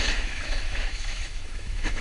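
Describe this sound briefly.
Snowboard sliding and carving down groomed snow.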